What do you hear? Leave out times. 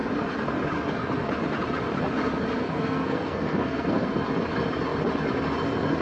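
Motorcycle engine running steadily while under way, over a steady rush of road and air noise.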